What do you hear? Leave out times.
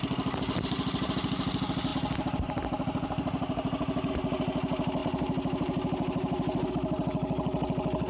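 John Deere 110 garden tractor's engine running steadily at constant speed through a tall upright exhaust stack, with a rapid, even firing beat.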